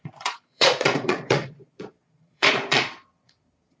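Metal Upper Deck hockey-card tins being handled and opened: a quick run of about four sharp clacks about a second in, a single click at two seconds, and two more clacks near three seconds.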